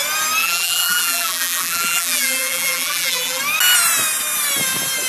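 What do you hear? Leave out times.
Electric hand planer running and cutting along a wooden log slab. Its motor whine dips in pitch again and again as the blades bite under load, and rises between passes.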